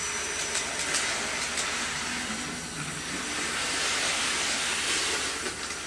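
The DC motor of a KATO N-gauge C11 model steam locomotive, driven by PWM whose frequency is varied to imitate a VVVF inverter's whine, runs the model away from the platform as it picks up speed. Its wheels rattle along the track beneath the drone.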